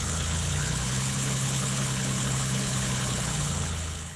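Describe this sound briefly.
BMW E30 engine idling steadily, heard up close at the rebuilt ZF vane-type power steering pump and its drive belt, with a faint whine that wavers in pitch above the engine note.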